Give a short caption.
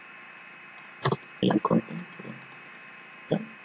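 Irregular keystrokes on a computer keyboard.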